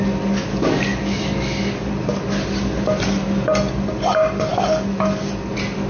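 Wooden spatula scraping and knocking against a frying pan as shrimp in sauce are pushed out into a ceramic bowl. A few short ringing clinks come between about three and five seconds in, over a steady low hum.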